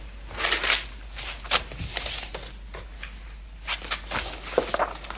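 Papers and a cardboard file folder rustling as they are handled and leafed through, in irregular short scraping bursts with a few sharp clicks.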